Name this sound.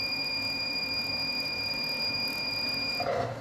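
laser beep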